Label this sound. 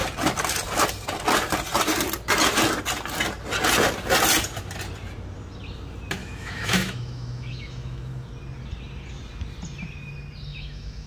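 aluminium foil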